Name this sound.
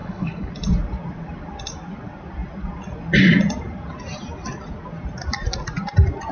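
computer keyboard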